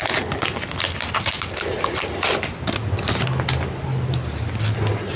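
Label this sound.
foil wrapper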